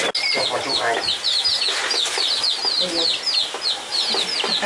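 Chicks peeping: many short, high chirps falling in pitch in quick succession, with a few lower clucks around the middle.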